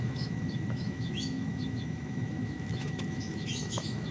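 Biola green lovebirds giving short, high chirps, with a flurry of wing-flapping and chirping from about three seconds in as a bird leaves the nest box. A steady low rumble runs underneath.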